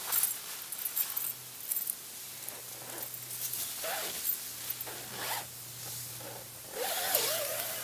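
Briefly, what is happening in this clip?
A zipper and the nylon fabric of a camping hammock being worked by hand, rustling and zipping in irregular spurts.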